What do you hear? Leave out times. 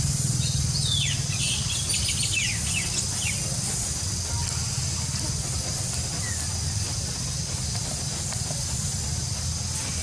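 Outdoor ambience: a steady low rumble under a steady high hiss.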